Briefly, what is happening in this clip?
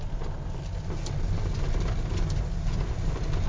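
Renault Trafic van driving slowly over a rough, broken road, heard from inside the cab: a steady low rumble of engine and tyres with scattered knocks and rattles from the bumps.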